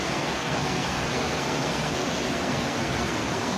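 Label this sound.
river water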